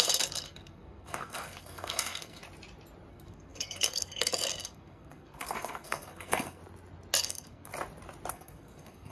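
Ice cubes being dropped into a glass, clinking and clattering against the glass and each other in about seven separate drops.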